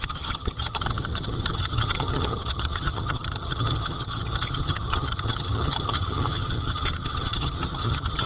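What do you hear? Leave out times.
A car driving through heavy rain on a flooded road.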